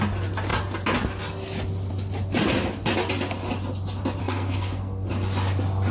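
A few short light knocks and clicks, the loudest about two and a half seconds in, over a steady low hum.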